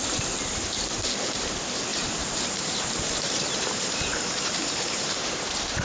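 Steady outdoor background hiss with a high-pitched band, scattered faint clicks and a few soft low thumps near the end.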